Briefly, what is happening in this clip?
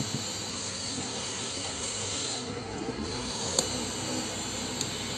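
Dry hamster seed mix rattling and rustling as it is scooped from a plastic jar with a metal spoon and poured into a small stainless steel bowl, with a few scattered clicks and clinks.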